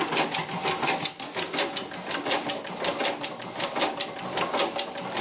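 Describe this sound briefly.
1903 40 hp Union stationary gas engine running.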